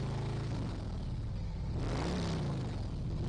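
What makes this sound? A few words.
motorcycle engine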